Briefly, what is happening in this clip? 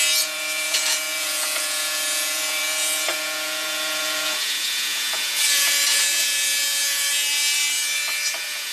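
An electric woodworking power tool running steadily.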